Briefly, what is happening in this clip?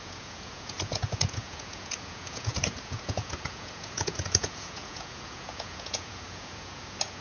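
Computer keyboard being typed on in short, irregular bursts of keystrokes.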